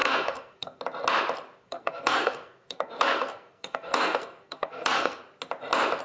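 Harbor Freight automatic center punch pressed down and snapping about once a second, seven times in a row. It fires on every press: the cleaned, smoothed and oiled mechanism now works reliably.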